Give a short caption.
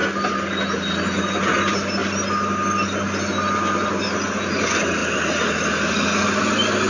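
Caterpillar D8T bulldozer's diesel engine running steadily under load as the machine works rocky ground with its rear ripper.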